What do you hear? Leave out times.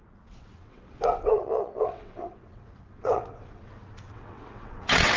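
Ryobi cordless impact driver running in bursts, driving tapping screws into the joint of a Yagi antenna's boom to refasten it.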